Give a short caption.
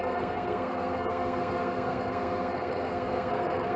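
Metal lathe running steadily with a gear whine of several fixed tones while a twist drill in the tailstock chuck bores into the spinning workpiece.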